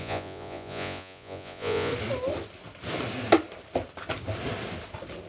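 Clear plastic wrapping rustling and crinkling as a coiled hose is pulled out of its bag, with small clicks and crackles throughout. About one and a half seconds in, a short pitched vocal sound is heard.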